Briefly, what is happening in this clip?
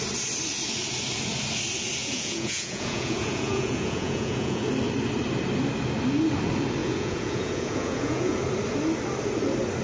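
Indian Railways electric locomotive standing coupled to the coaches.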